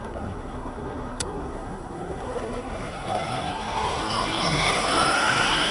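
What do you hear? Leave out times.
Kasama Dune 600 radio-controlled helicopter spooling up.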